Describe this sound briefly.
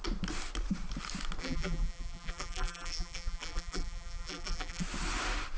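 Irregular clicking and tapping of rubber loom bands and the plastic Rainbow Loom's pins as a band bracelet is pulled off the loom.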